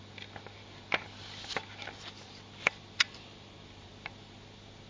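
Steady low hum of marine aquarium equipment, with half a dozen scattered sharp clicks and taps; the loudest two come a third of a second apart, a little past the middle.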